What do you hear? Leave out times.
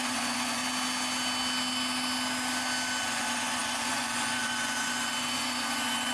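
Radio-controlled scale MD900 model helicopter hovering, its rotor spinning at about 1300 rpm head speed: a steady hum with a constant high-pitched whine over it.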